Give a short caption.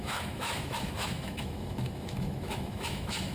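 Hands patting and rubbing griptape down onto a skateboard deck.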